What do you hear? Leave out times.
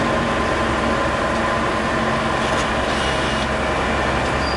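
Tour bus engine and road noise heard from inside the cabin: a steady drone with a few held tones.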